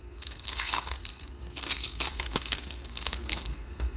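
Foil wrapper of a 2021 Prizm Draft football card pack being torn open and crinkled by hand: a run of quick crackles with a louder tear about a second in.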